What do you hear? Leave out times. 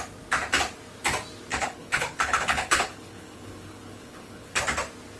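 Typing on an Apple II keyboard, entering a web address.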